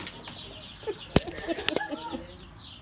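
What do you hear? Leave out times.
Young raccoons chittering and twittering in high, fast chirps.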